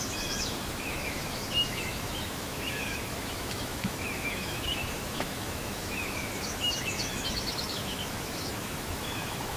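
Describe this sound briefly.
Songbirds singing.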